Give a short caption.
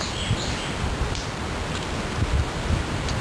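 Leafy branches rustling as they are gathered and carried, with a couple of sharp cracks of snapping twigs.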